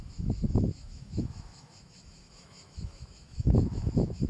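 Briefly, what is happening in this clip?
Insects droning steadily at a high pitch.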